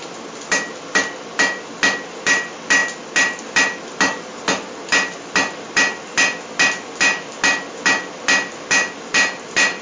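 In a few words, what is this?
hammer on anvil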